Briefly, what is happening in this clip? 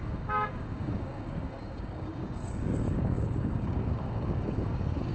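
Town street traffic heard from a moving car: steady road and engine rumble, with three short horn toots from passing vehicles.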